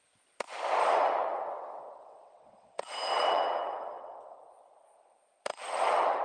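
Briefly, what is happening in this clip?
Six single pistol shots fired slowly and deliberately, unevenly spaced, with the longest pause between the third and fourth.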